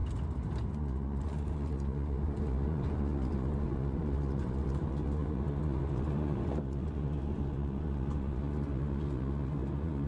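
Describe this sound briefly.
Cabin noise of a Boeing 737 MAX 8 with CFM LEAP-1B engines on short final: steady engine and airflow noise with faint engine tones.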